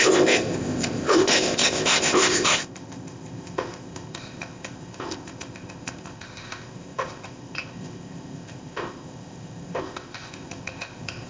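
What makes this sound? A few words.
hand filing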